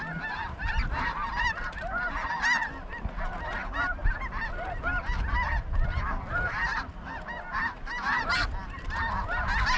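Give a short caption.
A large flock of snow geese calling: a dense, unbroken chorus of many overlapping calls.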